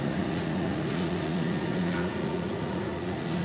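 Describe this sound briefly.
Carpet extraction machine's vacuum motor running steadily, with a rushing suction hiss as the wand's floor tool is drawn across a rug; the hiss dips briefly a few times.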